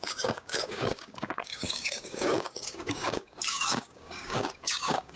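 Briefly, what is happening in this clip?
Close-miked chewing of fluffy white freezer frost, a dense run of irregular crisp crunches all through.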